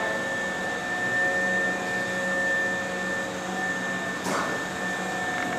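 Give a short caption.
A parked Hankyu 1300-series electric train's on-board equipment running: a steady fan-like drone with a constant high whine.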